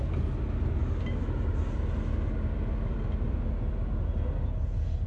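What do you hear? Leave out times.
Volvo EC210BLC excavator's diesel engine running under load as it digs, a steady heavy rumble with a whine that comes and goes.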